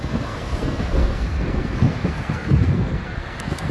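Wind buffeting the microphone over small waves breaking and washing up a sandy beach.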